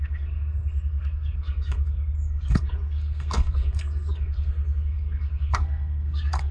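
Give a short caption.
Great spotted woodpecker pecking at food at a bird feeder: irregular sharp knocks, with short high bird chirps and a steady low rumble underneath.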